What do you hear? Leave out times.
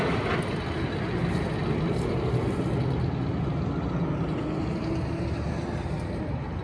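Rocky Mountain Construction hybrid roller coaster train running the circuit on a test cycle.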